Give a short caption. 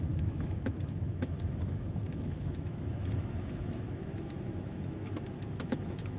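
Mercedes-Benz car driving slowly along a street, heard from inside the cabin: a low engine hum and road noise with scattered light clicks and rattles.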